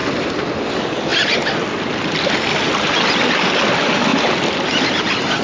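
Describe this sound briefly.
Steady rush of waves and current at an ocean inlet, with wind buffeting the microphone and a few brief scratchy sounds.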